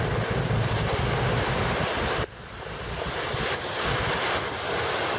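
Stormwater rushing out of a breached, overwhelmed catch basin, mixed with tyres hissing through water on the flooded road and wind buffeting the microphone. The noise drops off suddenly a little under two and a half seconds in, then builds back up.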